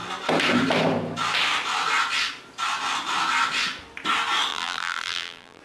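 A telephone ringing: four rasping rings of about a second each, in quick succession.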